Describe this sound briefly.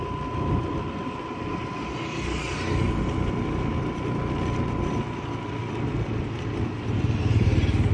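A vehicle travelling along a road, heard from on board: a steady low rumble of engine and road noise.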